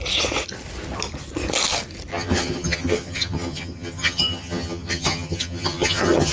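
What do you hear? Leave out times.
Close-miked eating: two people chewing and slurping spaghetti, with scattered sharp clicks of forks against plates.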